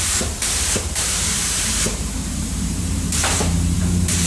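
Cheap gravity-feed paint spray gun hissing as it sprays black paint in short trigger pulls, the hiss cutting off and starting again several times, with the air valve opened only a little.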